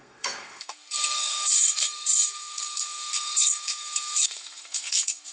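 Portable table saw running and cutting plywood, a steady whine with repeated surges as the blade goes through the pieces, stopping about four seconds in. Then a clatter of plywood boards being handled and stacked.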